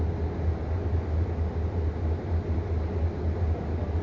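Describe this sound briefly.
City bus on the move, heard from inside the passenger cabin.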